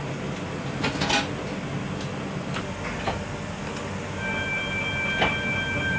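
Electric tram running, a steady low hum with a few clicks and knocks from the cabin. About four and a half seconds in, the tram's warning horn starts: a steady high-pitched tone that holds.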